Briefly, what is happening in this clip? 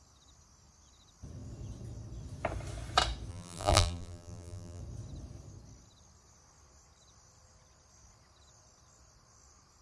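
Steady high insect chirping, like crickets, throughout.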